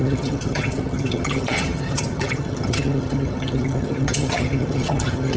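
Wooden spoon stirring mayonnaise-coated raw chicken strips in a bowl: soft wet squishing with scattered clicks of the spoon against the bowl, one sharper click about one and a half seconds in.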